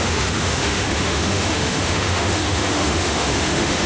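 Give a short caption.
Freight cars of a mixed freight train rolling past at close range, steel wheels running on the rails in a steady rumble.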